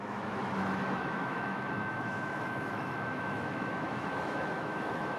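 Steady vehicle rumble with a faint, high, steady whine through it; the sound drops out briefly at the very start.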